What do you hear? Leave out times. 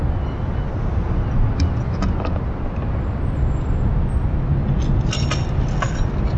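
Steady low outdoor rumble of distant city traffic.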